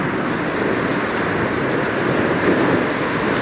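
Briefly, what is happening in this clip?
Steady rushing noise of riding a bicycle along a street-side cycle path.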